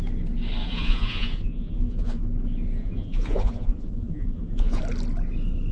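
Water lapping against a small boat's hull over a steady low wind rumble, with a faint steady hum that stops about five and a half seconds in.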